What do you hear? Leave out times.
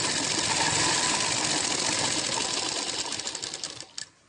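Sewing machine stitching steadily at speed, a fast even run of needle strokes, as a lining hem is sewn onto a sleeve's lace edge.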